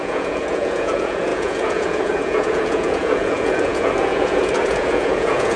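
Lionel O-gauge model train running along its track: a steady rolling rumble of wheels on rail with faint clicking.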